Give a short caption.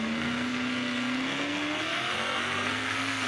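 Modified pulling tractor's V8 at full throttle under the load of the sled.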